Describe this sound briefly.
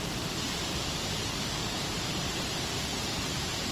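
Niagara Falls, a steady, dense rushing of falling water with no changes in it.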